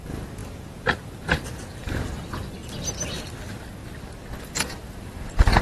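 Small songbirds, greenfinches and tits, at a ground feeding spot: a few sharp chips and clicks, a pair of faint high chirps around the middle, and a brief flurry of wingbeats just before the end, the loudest sound.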